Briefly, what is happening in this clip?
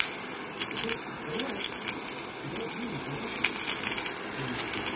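Handheld butane kitchen torch burning with a steady hiss, its flame aimed at a slice of ham on a cracker, with scattered small crackles throughout.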